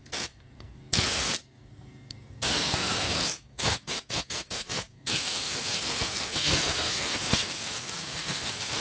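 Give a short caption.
Compressed-air blow gun hissing at a golf cart's drum brake backing plate, blowing WD-40 and rust grit off the brake parts.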